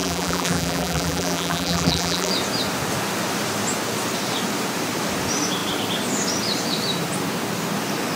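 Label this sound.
songbird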